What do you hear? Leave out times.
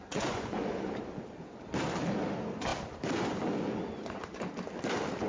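Fireworks display.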